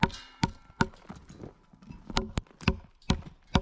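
Bark being knocked off a frozen log with a long-handled, flat-bladed bark-peeling spud: about eight sharp chopping blows of steel on wood, in two quick runs.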